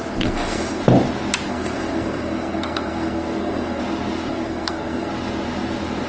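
A few knocks and light clicks from hand tools being handled while desoldering transistor legs, the loudest knock about a second in, over a steady background hum.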